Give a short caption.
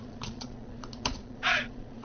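Mouse and keyboard clicks.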